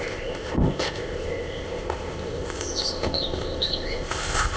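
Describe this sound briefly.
A person at an SUV: sharp clicks and knocks as its rear door is opened, with a bird chirping briefly and a faint steady hum.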